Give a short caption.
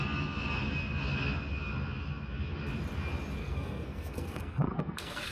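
Aircraft engine drone with a slowly falling whine that fades out.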